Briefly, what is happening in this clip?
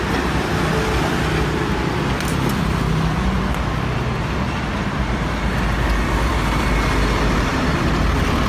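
Steady engine rumble, with a dozen or so short sharp clicks scattered through it.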